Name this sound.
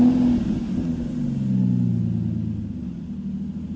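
car engine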